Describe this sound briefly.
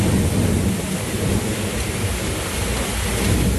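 Steady low rumble and rushing noise of a harbour ferry under way, heard from the open stern deck: wind buffeting the microphone over the engine drone and the churning wake.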